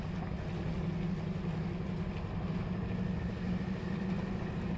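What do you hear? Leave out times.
Suzuki V-Strom motorcycle's V-twin engine running at a steady cruise, with wind rushing over the microphone.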